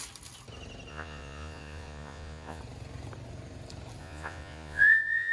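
A steady low rumble with a few faint clicks, then about four and a half seconds in one loud, flat-pitched horn beep lasting under a second, most likely a vehicle horn.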